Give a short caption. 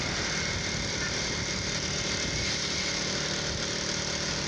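Motorcycle engine running steadily at riding speed, heard from the saddle under a steady rush of wind and road noise.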